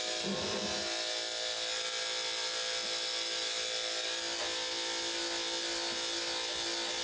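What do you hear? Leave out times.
Electric dog clippers fitted with a number 10 blade running with a steady buzz while shaving a Yorkshire Terrier's coat close around its rear.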